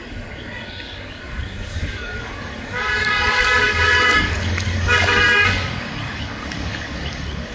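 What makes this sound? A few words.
vehicle horn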